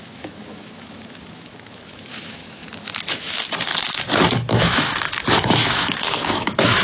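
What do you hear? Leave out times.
Slime being squeezed, stretched and pressed by hand, giving bursts of crackling, crinkling and squishing with quieter stretches between.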